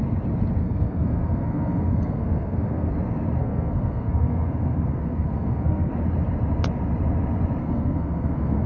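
Steady road and engine noise of a moving car heard from inside the cabin, a low rumble, with one sharp click about six and a half seconds in.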